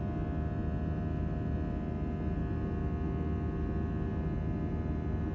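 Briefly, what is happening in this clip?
Airbus A320 jet engines and airflow heard inside the cabin during the climb after takeoff: a steady low rumble with several steady tones over it.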